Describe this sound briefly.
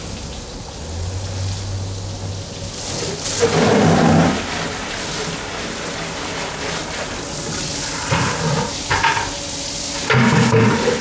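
Water from a garden hose hissing and splashing into a plastic bucket.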